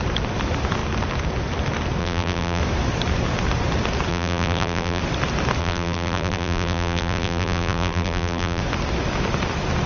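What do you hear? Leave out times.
Heavy rain falling steadily: a dense, even hiss scattered with many small ticks of drops striking close by.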